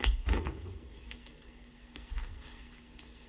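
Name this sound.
trading cards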